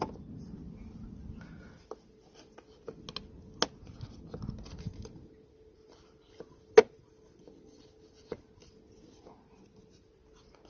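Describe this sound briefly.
Sharp plastic clicks and knocks as the rear VW badge of a Volkswagen Golf VI, the pivoting badge that doubles as the tailgate handle, is pressed and worked into its housing, with light scraping between them.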